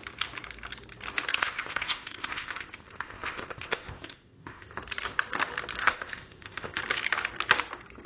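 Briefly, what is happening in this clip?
Plastic toy packaging being handled and opened: a steady, irregular run of crinkling, clicking and tapping.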